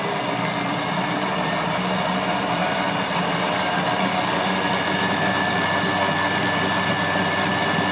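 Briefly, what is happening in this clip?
Thermomix TM6's motor spinning its blade at speed 8, blending cooked vegetables into a cream soup.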